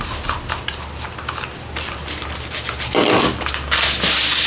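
Kraft paper and craft tools being handled on a work table: scattered light clicks and taps, a brief rustle about three seconds in, and a longer hissing scrape of paper near the end.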